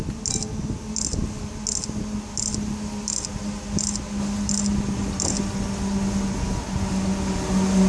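Electric locomotive approaching on the line: a steady hum over a low rumble, growing louder as it nears. A faint high-pitched chirp repeats about every 0.7 seconds through the first half.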